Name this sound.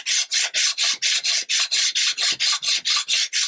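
sandpaper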